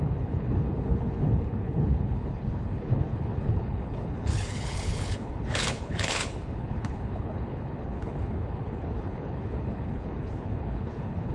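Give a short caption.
Hand ratchet clicking in short runs as lug bolts are tightened on a pickup truck's front wheel, over a steady low background rumble.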